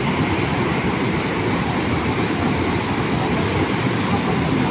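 Loud, steady rush of a muddy flash-flood torrent, fast brown floodwater churning without a break.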